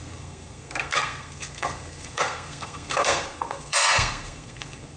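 Chrome metal trim, a bumper and grille, clicking and clacking against a pressed-steel Nylint Bronco toy body as it is fitted by hand. About half a dozen sharp clinks, the loudest about four seconds in, ringing briefly.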